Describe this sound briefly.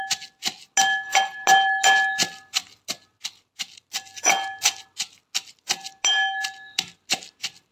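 Metal pestle pounding in a metal mortar, each stroke ringing with a clear bell-like clang as garlic, onion, curry leaves and spices are crushed.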